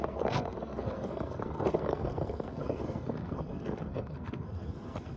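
Mahindra Scorpio N pulling away slowly on packed snow with a snow chain on its rear wheel: a run of quick clinks and crunches from the chain and tyre on the snow over the low sound of the engine.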